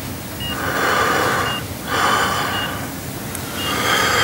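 Slow, laboured breathing of a dying man lying in a hospital bed with a nasal oxygen cannula: three faint, noisy breaths. A short high beep sounds about once a second, like a bedside monitor.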